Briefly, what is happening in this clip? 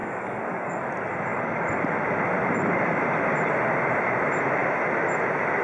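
Jet noise from a Boeing 747-400's four turbofan engines as the airliner rolls along the runway after landing.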